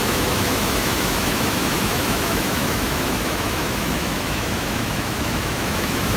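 Small waterfall and river rapids rushing over rocks: a loud, steady wash of water noise.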